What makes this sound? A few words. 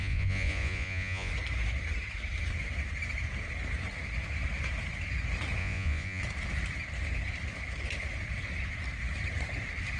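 wind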